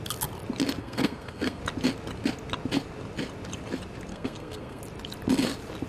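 A thin Pretz baked pretzel stick being bitten and chewed close to the microphone: a run of short, crisp crunches, with a louder cluster about five and a half seconds in.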